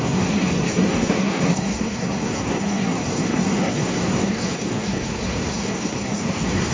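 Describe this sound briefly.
Industrial vacuum loader's suction hose sucking up gravel and dirt: a steady rush of air with stones clinking and rattling as they are drawn up the hose, over a steady low hum.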